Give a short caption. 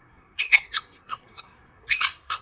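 A small dog yapping up at someone above it.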